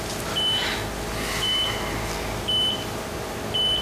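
Hospital bedside monitor beeping steadily: short, high-pitched beeps about once a second, four in all, over a faint room hum.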